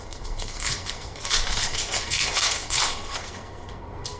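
Shiny foil trading-card pack wrapper crinkling and tearing as it is ripped open: a dense run of sharp crackles for about two seconds in the middle, with scattered softer rustles around it.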